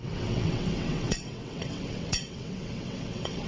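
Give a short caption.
A spoon knocking and scraping spices off a plate into a glass bowl of mashed potatoes.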